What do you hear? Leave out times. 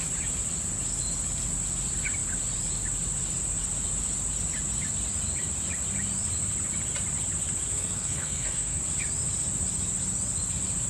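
Steady, high-pitched chirring of insects, unbroken throughout, over a low outdoor rumble.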